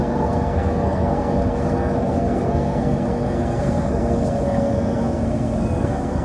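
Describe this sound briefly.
SMRT C151 metro train running at speed on elevated track, heard from inside the car: a steady rumble of wheels on rail with a steady motor whine.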